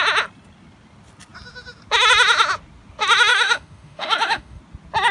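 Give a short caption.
A newborn kid goat bleating.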